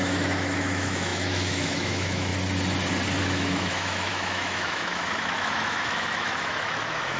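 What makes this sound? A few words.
diesel locomotive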